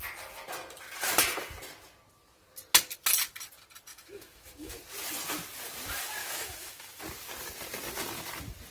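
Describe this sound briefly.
Hand tools working on the metal parts of an ATV, freeing a clip and a stubborn screw.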